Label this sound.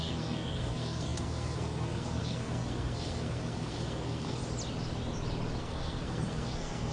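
bird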